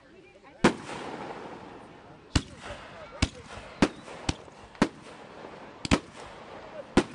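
Aerial fireworks going off: about nine sharp bangs at uneven intervals, two in quick succession about six seconds in, with crackling between them.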